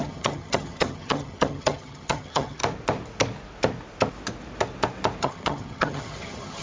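Chinese cleaver chopping crispy-skinned roast pork belly on a round wooden chopping block: quick, even strikes at about four a second. The strikes stop about six seconds in.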